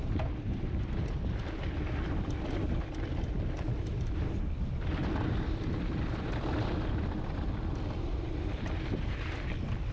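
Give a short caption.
Wind buffeting a chest-mounted action-camera microphone while a mountain bike rolls downhill on a dirt trail, with steady tyre noise and frequent clicks and rattles from the bike over bumps.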